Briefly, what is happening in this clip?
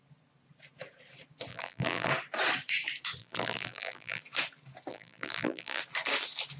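A 2014-15 Upper Deck Premier hockey card box being torn open by hand: bursts of irregular tearing and crinkling of wrapping and cardboard.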